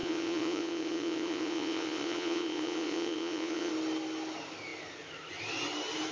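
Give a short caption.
Electric jigsaw cutting through a wooden panel, its motor whining steadily.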